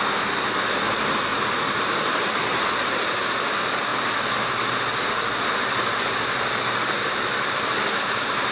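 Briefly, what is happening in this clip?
A shed full of MAX910 air-jet weaving looms running at speed: a dense, steady machine din topped by a loud, constant high-pitched hiss from the air jets that carry the weft.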